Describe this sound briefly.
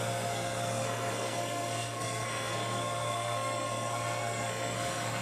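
Double-sided milling machine for edging wooden bed-base lamellae running steadily, its cutter-head motors and feed conveyor giving a loud, even whine of several steady tones over a low hum as the lamellae are fed through.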